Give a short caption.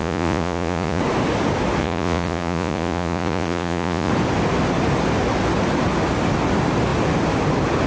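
Steady roar of ocean surf breaking on a reef, an even rushing noise that does not let up.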